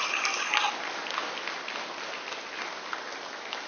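Audience applause that dies away about a second in, leaving a few scattered claps that fade out.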